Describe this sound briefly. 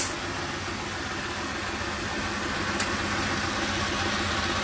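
A tyre inflator gauge on a motorcycle tyre valve releasing short bursts of compressed-air hiss while the pressure is set to 33 psi.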